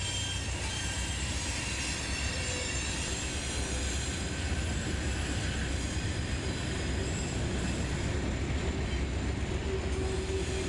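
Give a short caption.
A diesel freight train passes through a grade crossing.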